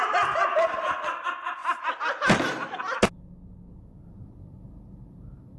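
Men laughing hard and loudly, cut off abruptly about three seconds in. A steady low hum follows: a car idling, heard from inside the cabin.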